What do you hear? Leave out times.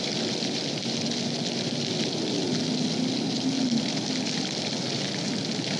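Steady hissing outdoor background noise.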